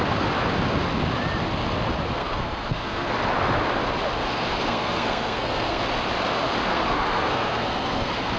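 Sea surf breaking and washing in around the shallows, a steady rush of water.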